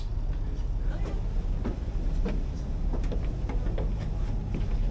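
Steady low rumble of a passenger ferry's engines, with footsteps on the cabin floor and stairs, about three steps every two seconds.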